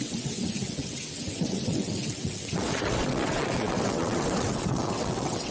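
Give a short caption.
Steady rain falling during a thunderstorm.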